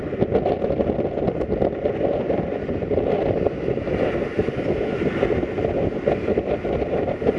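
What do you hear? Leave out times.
Distant fireworks: a continuous rumbling din with dense crackling pops, steady throughout.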